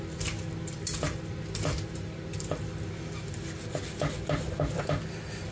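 A long kitchen knife sawing the meat off the rib bones of a roast fore rib of beef, making sharp clicks and taps as the blade works. The clicks come more often and louder in the last two seconds.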